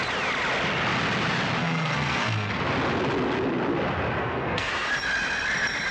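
Steam locomotive running fast in a dense, steady wash of noise, with a brief gliding whine near the start. From about four and a half seconds in, a high, steady squeal of the locomotive's wheels braking on the rails joins it.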